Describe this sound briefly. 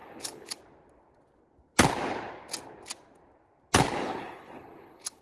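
Mossberg Shockwave 12-gauge pump-action shotgun firing birdshot.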